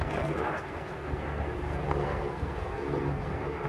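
Low, steady rumble of wind buffeting the microphone, with faint talk underneath; the sound turns dull and muffled just before the end.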